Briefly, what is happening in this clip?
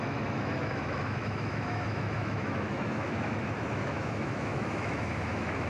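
Steady, unbroken din of locomotive repair shop machinery, with a low hum underneath.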